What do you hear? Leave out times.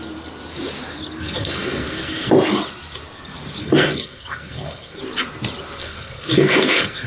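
Birds chirping in the background, with about seven sharp knocks or clatters at irregular intervals.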